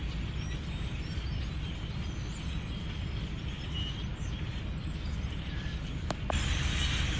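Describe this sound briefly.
Outdoor ambience with the dense, distant chatter of a large flock of blackbirds over a low wind rumble.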